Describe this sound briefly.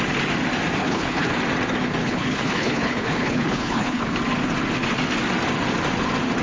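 Concrete batching plant machinery running.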